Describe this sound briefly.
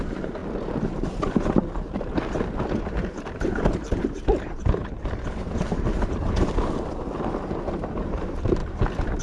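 Mountain bike riding down a rocky trail: tyres crunching over stones and the bike rattling in a constant clatter of knocks over a low rumble.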